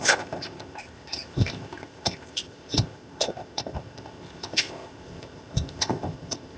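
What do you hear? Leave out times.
Cabin sound of a Toyota FJ Cruiser rolling along a rocky dirt track. Its 4.0-litre V6 hums low and steady under irregular knocks and rattles from the body and loose items in the cabin as the tyres go over stones.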